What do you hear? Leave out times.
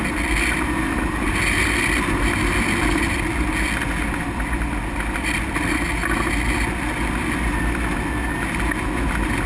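Airflow buffeting the microphone of a camera mounted on a hang glider in flight.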